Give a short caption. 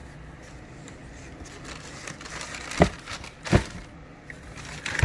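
Tissue paper inside a sneaker box rustling and crinkling as it is folded back from the shoes.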